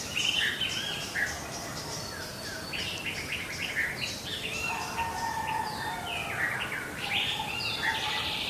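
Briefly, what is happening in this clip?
Several songbirds singing and chirping at once, their short calls and trills overlapping.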